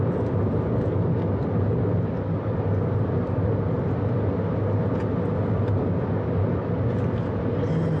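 Steady car engine and road noise heard inside the cabin of a moving car, with a low hum.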